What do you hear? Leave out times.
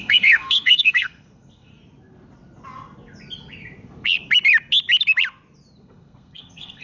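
Red-whiskered bulbul singing.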